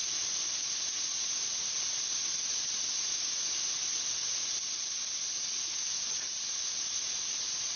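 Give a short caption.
Raw chicken pieces sizzling in a frying pan over high heat.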